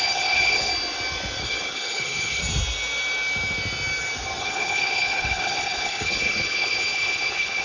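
Electric drill turning a mixing paddle through a bucket of drywall joint compound, mixing the mud smooth before use: a steady high motor whine, with uneven low churning from the paddle working the mud.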